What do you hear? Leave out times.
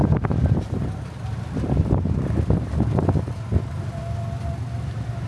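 Ride inside an open-sided electric tricycle (e-trike).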